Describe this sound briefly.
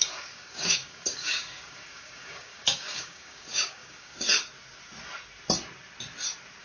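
A metal utensil stirring vegetables in a frying pan.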